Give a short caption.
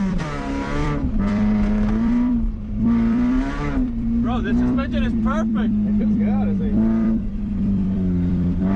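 Mazda Miata's 1.6-litre four-cylinder engine heard from inside the cabin, driven hard through the gears of its 5-speed.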